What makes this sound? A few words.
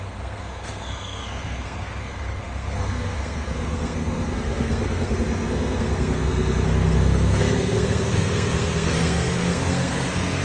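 diesel train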